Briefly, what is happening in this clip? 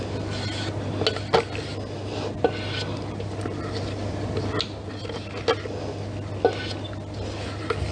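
Spatula scraping thick chocolate glaze out of a Thermomix's stainless-steel mixing bowl.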